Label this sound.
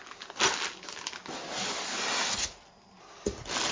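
plastic bag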